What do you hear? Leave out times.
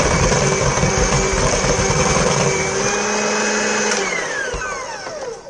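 Electric hand mixer running, its beaters churning cake batter with eggs in a stainless steel bowl, with a rattling of the beaters.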